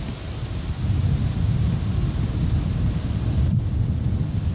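Wind buffeting the microphone: a loud, gusting low rumble with a fainter hiss above it.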